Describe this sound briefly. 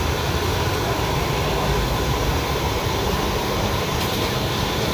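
Ham chin pen dough cakes deep-frying in a wok of hot oil.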